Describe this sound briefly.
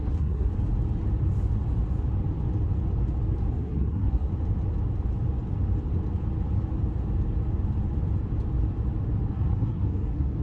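Road vehicle running steadily: a continuous low rumble of engine and tyre noise.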